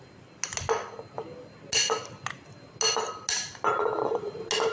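Glass bowl knocking against a glass blender jar as peeled jamun fruit are tipped in: about six sharp clinks, irregularly spaced, some ringing briefly.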